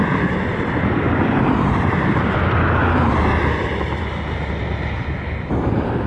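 A vehicle passing by: a broad rushing engine noise that grows to its loudest about three seconds in, then slowly fades.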